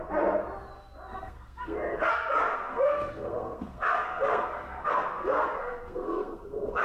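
A dog barking repeatedly, about ten short barks at uneven intervals, fairly faint.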